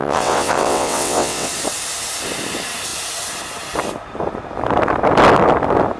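Air-ride suspension on a lowered 2000 Chevrolet Silverado letting air out: a steady hiss for about four seconds as the truck drops onto its wheels. A louder rushing noise follows near the end.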